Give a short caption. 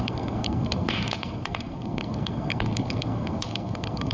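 Wood campfire crackling.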